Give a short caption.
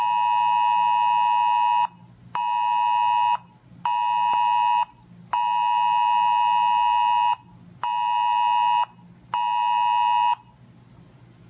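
Weather radio alert tone.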